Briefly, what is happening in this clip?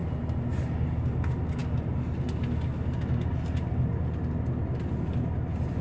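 Tokyu city bus's diesel engine running at a steady low hum, heard from inside the passenger cabin.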